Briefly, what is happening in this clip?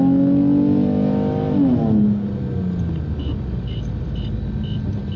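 2003 Nissan 350Z's 3.5-litre V6 engine and exhaust under hard acceleration.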